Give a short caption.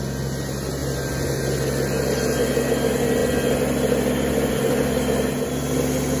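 Compact tractor engine running at a steady speed, its note shifting slightly a few times.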